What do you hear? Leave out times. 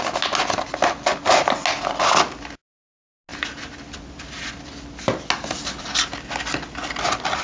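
Folded paper origami box rustling and crinkling as fingers press along its creases, with many small scratchy clicks.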